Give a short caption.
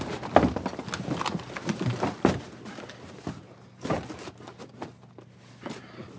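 Cardboard boxes crashing down and tearing apart.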